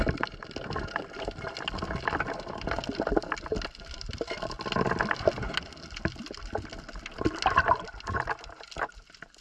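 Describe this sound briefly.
Underwater ambience: a steady crackle of small clicks, with heavier knocks and thumps.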